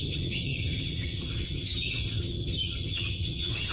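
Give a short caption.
Rainforest swamp ambience.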